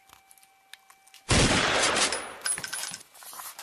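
A few faint clicks, then about one and a half seconds in, a sudden loud blast of gunfire that dies away over about a second and a half with scattered crackles.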